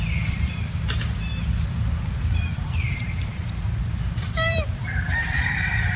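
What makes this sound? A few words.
animal call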